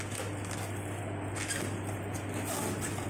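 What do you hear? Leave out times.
Plastic stretch wrap and cardboard rustling and crinkling in irregular bursts as a wrapped machine is packed and handled.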